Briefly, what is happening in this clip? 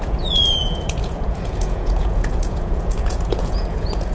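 Steel bonsai scissors snipping small roots, a scatter of light clicks, over a low steady background hum. Birds chirp through it.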